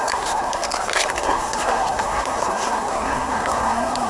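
Small crunches of someone chewing a dry cracker, with one louder crunch about a second in.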